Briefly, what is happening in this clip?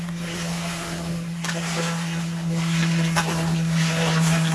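Steady low drone of a motor, holding one pitch and slowly growing a little louder, with faint scattered clicks over it.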